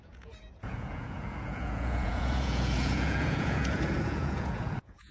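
A loud, steady rushing noise with a deep rumble starts suddenly about half a second in, swells, and cuts off abruptly about a second before the end.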